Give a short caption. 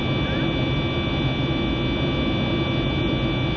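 The CFM LEAP-1B turbofan engines of a Boeing 737 MAX 8 at climb power, heard from inside the cabin. A steady low rumble of engine and airflow runs under several steady high whining tones.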